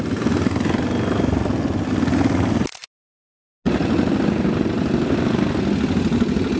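Several custom chopper and bobber motorcycles running together as they ride in and pull up, engines at low revs and idling. The sound breaks off for about a second some two and a half seconds in, then resumes.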